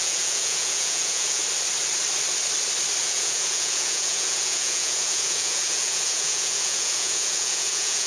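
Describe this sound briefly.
Waterfall pouring over rock and churning into white water below: a loud, steady rush.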